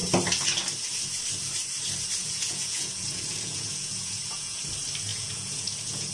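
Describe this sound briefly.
Tap water running in a steady stream into a bathtub while a brass jug is scrubbed under it with a bristle brush.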